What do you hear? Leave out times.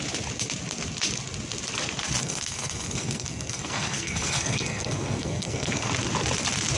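Open fire of dried leaves burning in brush.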